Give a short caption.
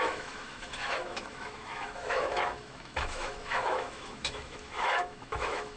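Cooking at an electric hot-pot pan: scattered sharp knocks and clinks.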